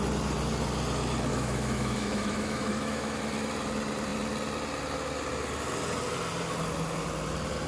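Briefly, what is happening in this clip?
Diesel tractor engines working under heavy pulling load, their pitch climbing and falling several times as the engines are revved and lugged, as in a tractor tug-of-war.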